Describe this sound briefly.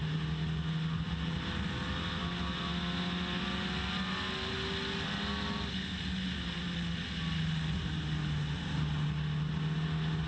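Dodge Neon race car's four-cylinder engine running hard, heard on board.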